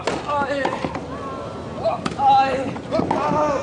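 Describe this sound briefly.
Tennis rallies on a grass court: rackets striking the ball back and forth in sharp, repeated pops, with crowd murmur between shots.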